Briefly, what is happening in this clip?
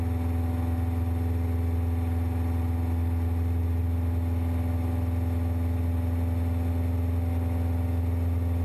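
Cessna 172's piston engine and propeller droning steadily in flight, heard from inside the cockpit as a loud, even low hum.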